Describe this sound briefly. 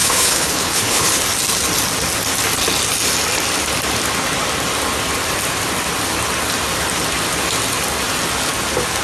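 Food sizzling steadily in hot oil in a frying pan.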